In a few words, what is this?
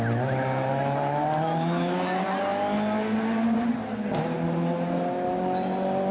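car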